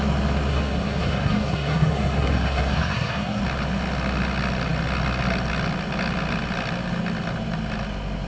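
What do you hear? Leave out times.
Single-engine light aircraft's piston engine and propeller droning steadily, heard inside the cockpit.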